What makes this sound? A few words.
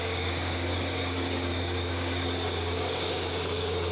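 truck engine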